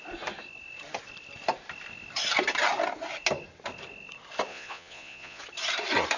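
Long metal spoon scraping and knocking against a large aluminium pot as a big batch of soaked poha is stirred and mixed, in irregular bouts of scraping and clinks. A faint high tone pulses about twice a second behind it.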